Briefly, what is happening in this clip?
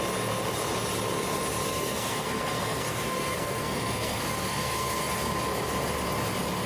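Bell 205 helicopter with its single turboshaft engine running on the ground and the main rotor turning: a loud, steady turbine whine over the rotor's noise.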